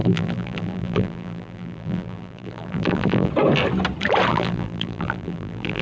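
Knocks, clicks and scraping from someone moving and handling fishing line aboard a small wooden outrigger boat, with a few louder splashy swishes about two and a half to four and a half seconds in.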